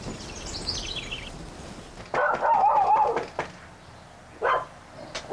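A dog behind a screen door barking: one long, wavering, howl-like bark about two seconds in, then shorter barks near the end. Before it, a faint high sound falls in pitch.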